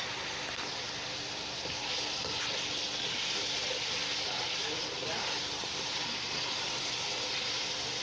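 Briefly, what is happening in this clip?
Bone-in beef pieces frying in hot oil with garlic paste and whole spices, sizzling steadily while a wooden spoon stirs them through the pot.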